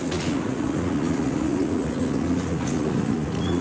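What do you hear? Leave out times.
Wheeled suitcase rolling along a jet bridge floor with a steady rumble and scattered clicks, along with footsteps.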